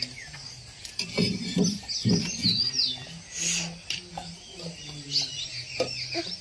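Small birds chirping and calling in short gliding whistled notes, with a few soft low thumps and a sharp click near the end.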